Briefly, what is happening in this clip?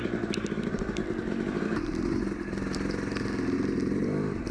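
Yamaha YZ 250 two-stroke single-cylinder dirt bike engine being ridden hard, revving up and down over and over as the throttle is worked, with the throttle snapped shut briefly several times. Light rattling and scraping comes through as the bike rides over the rough trail.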